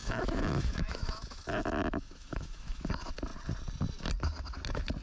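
Go-kart engines running at low speed, one kart passing close by, heard through a buffeted onboard camera microphone full of rapid knocks and rumble, with a short droning note about two seconds in.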